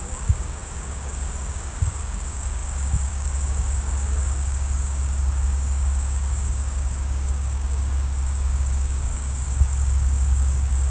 field and thunder, Latvia
thunder storm approaching
July 2010